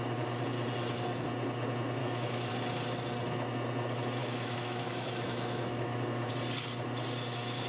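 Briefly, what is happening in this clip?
Homemade wood lathe running with a steady motor hum while a hand-held turning tool hollows out the centre of a spinning wooden bowl blank.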